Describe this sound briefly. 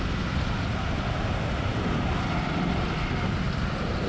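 Steady engine and wind noise of a motorcycle riding through dense city traffic.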